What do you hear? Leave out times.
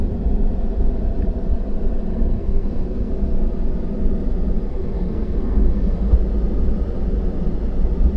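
Steady cab-interior drone of a Ford F-450 dually pickup's diesel engine and tyres rolling along a ranch road, with a deep continuous rumble.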